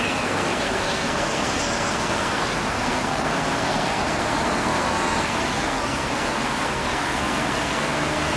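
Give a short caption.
Steady outdoor background hiss and hum.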